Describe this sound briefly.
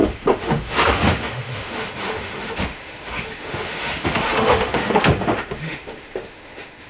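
Knocks, thumps and rustling of cushions as a man handles a puppy on a cushioned wicker daybed.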